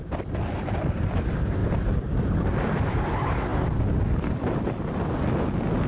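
Strong wind battering the camera microphone in uneven gusts, a loud low rumbling noise, from a gale on an open snowy mountaintop during a storm warning. There is a brief lull about half a second in.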